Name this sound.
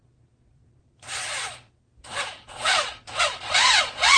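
electric drill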